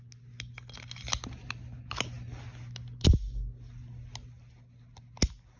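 Phoenix Arms .22 LR pistol being worked by hand: a string of sharp metallic clicks from its slide and magazine mechanism, mixed with light handling rustle. The loudest click comes about three and a half seconds in, and a last one comes near the end.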